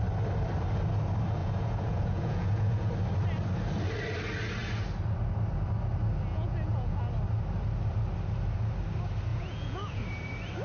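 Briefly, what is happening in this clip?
The Mirage volcano show's eruption effects: a loud, deep rumble continues throughout.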